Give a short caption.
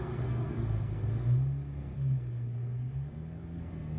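Diesel engine of a loaded Caterpillar 777E haul truck pulling away, its pitch rising and falling.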